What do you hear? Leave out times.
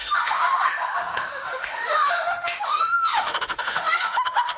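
Several women shrieking and laughing loudly in high-pitched squeals, with a few sharp smacks among the voices.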